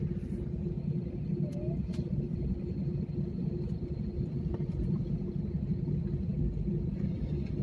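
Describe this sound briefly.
Jet airliner cabin noise during the takeoff roll: a steady, dense low rumble from the engines and the wheels on the runway, with a steady hum over it.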